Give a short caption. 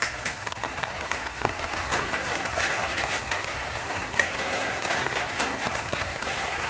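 A light, steady patter of water.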